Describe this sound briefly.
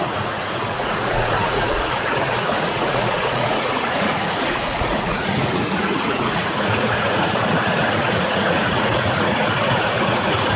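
Steady rush of water from a small mountain stream and Millomeris waterfall.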